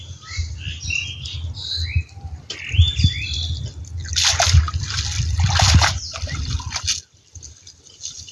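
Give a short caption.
Water sloshing and splashing as a wet cast net is hauled in and lifted out of a shallow pond.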